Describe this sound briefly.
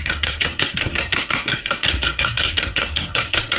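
Metal fork beating an egg with a splash of milk in a small clear bowl.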